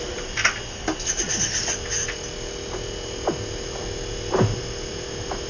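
Fishing line and tackle being handled while a tangled line is worked loose, with small clicks and scratches about a half to two and a half seconds in, over a steady hum. Several short sounds that drop sharply in pitch come through as well, the loudest about four and a half seconds in.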